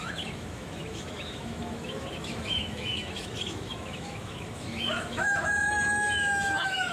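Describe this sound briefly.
Many small caged birds chirping steadily.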